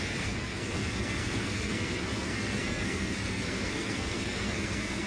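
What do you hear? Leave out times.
Combine harvester running steadily.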